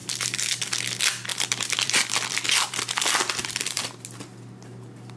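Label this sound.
foil wrapper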